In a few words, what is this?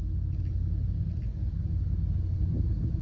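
train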